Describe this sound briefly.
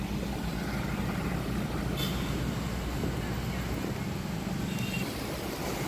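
Steady engine and road noise from a vehicle driving through city streets at night, with other cars and motorbikes passing.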